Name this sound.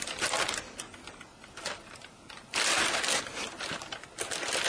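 plastic bag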